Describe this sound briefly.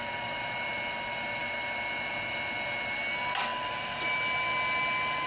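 Infrared BGA rework station running with a steady fan whine.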